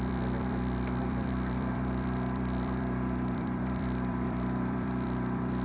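A sailboat's auxiliary engine running at a steady pace, giving an even, unchanging hum.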